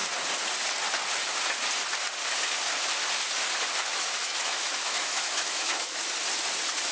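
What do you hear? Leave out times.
Hailstorm: hailstones pelting down steadily, a dense hiss of stones striking the ground and nearby surfaces.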